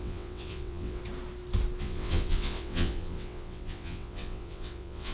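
Handling and movement noise: irregular light clicks and knocks over a low rumble, with a faint steady hum that stops near the end.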